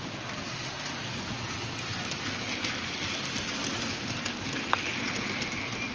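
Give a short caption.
HO-scale model steam locomotive and its freight wagons running along sectional track. There is a steady electric-motor whir with a whine that swells and fades, and the wheels click over the rail joints.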